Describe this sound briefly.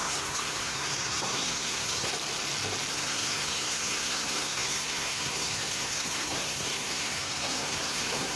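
Arbi (taro root) pieces in tamarind masala sizzling in oil in a kadai on medium-high heat. A slotted metal spatula stirs them.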